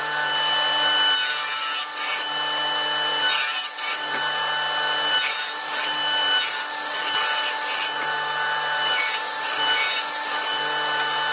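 Radial arm saw running with a standard blade, cutting dados into MDF in repeated passes as the saw is drawn through the board. There is a steady motor whine and cutting hiss, with a lower note that comes and goes every second or so.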